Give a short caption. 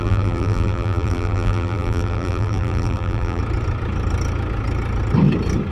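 Swaraj 843 XM tractor's three-cylinder diesel engine running steadily as the tractor pulls its trolley through shallow river water, with a few brief louder moments along the way.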